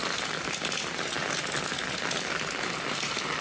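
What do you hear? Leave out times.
Steady rain falling, an even hiss full of small, sharp drop impacts.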